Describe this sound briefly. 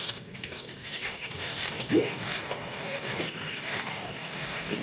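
Casting and reeling in a topwater popper with a fishing rod and reel.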